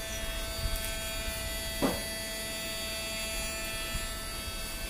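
Steady electrical buzz and hum from a working model of an electric power grid, with two brief short sweeps about half a second and one and a half seconds in.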